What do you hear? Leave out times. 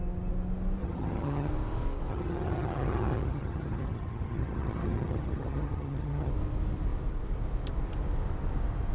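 Ford Crown Victoria Police Interceptor's 4.6-litre V8 heard from inside the cabin while driving.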